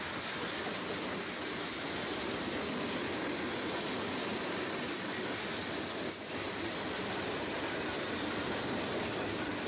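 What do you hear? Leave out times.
Freight cars (tank cars, covered hoppers and centerbeam lumber flatcars) rolling past close by at a steady pace: a continuous rumble and clatter of steel wheels on the rails.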